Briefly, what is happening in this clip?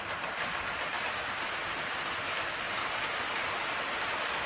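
Model trains running on the layout's track: a steady rushing rattle of wheels over the rails with a motor whirr and a fast fine clicking.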